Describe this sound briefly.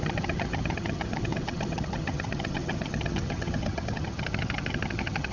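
White storks bill-clattering.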